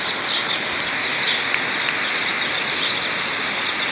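Night-time outdoor ambience: a steady hiss with a short, high call repeating about once a second, and a few sharp clicks in the middle.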